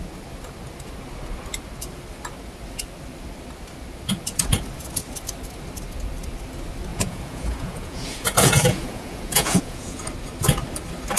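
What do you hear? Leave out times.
Small metallic clicks of brass tweezers picking up tiny watch screws and dropping them into a wire mesh strainer.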